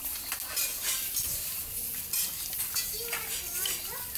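Metal ladle scooping chicken curry out of a steel pot, clinking sharply against the pot several times with the wet sound of the gravy being stirred.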